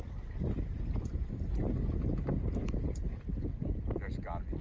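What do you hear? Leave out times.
Wind buffeting the microphone on a boat at sea: a loud, uneven low rumble that surges and eases in gusts.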